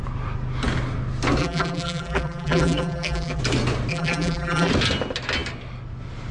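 Irregular metal clanks and rattles, a string of sharp knocks with the loudest about four and a half seconds in, as a sleeper-sofa's folding steel mechanism is handled. A steady low hum runs underneath.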